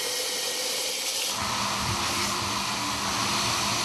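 A steady, even hiss with no tune or voice in it. A faint low rumble joins about one and a half seconds in.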